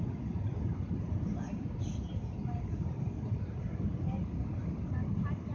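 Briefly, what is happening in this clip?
Steady low rumble of jet airliner cabin noise on final approach, the engines and airflow over the extended flaps heard from a window seat.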